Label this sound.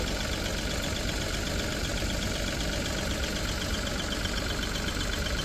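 car engine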